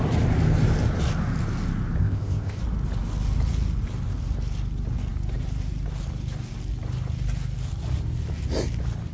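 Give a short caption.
Footsteps of a person walking a small dog on a concrete sidewalk, over a steady low rumble.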